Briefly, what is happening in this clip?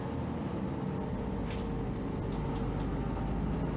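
Inside a 1999 MAN NG312 articulated city bus under way: the diesel engine and drivetrain run steadily with a whine that slides slowly down and back up in pitch.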